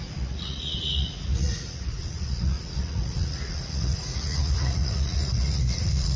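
Insects buzzing steadily in several high-pitched bands over a low rumble, with a short higher chirp about half a second in.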